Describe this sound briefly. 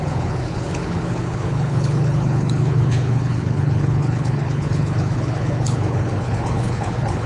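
Chewing and small sharp clicks of eating a meal by hand.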